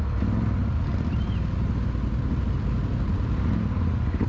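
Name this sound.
ATV engine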